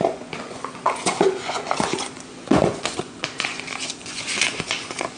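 Paper and cardboard being handled: a folded paper user manual lifted out of its cardboard box and unfolded, with rustling and light taps and a sharper knock about two and a half seconds in.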